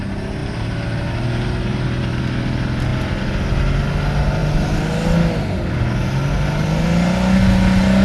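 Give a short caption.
Old Toyota Land Cruiser's engine labouring under load as it tries to climb a muddy rut.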